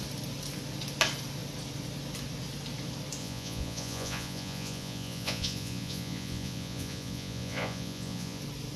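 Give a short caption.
Bacon strips crackling and popping on an electric griddle over a steady low hum, with scattered clicks of metal tongs on the griddle and plate as the strips are lifted off.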